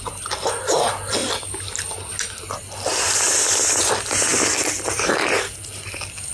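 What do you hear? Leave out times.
Close-up eating sounds of boiled beef on the bone: wet chewing, lip smacks and mouth clicks, with fingers pulling meat from a large beef bone.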